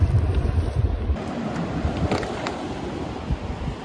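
Wind buffeting the microphone: a heavy low rumble for about the first second, then lighter, with a couple of faint clicks a little past the middle.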